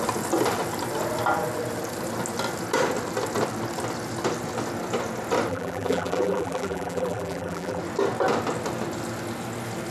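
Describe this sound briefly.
Butter melting and sizzling in a stainless steel pot.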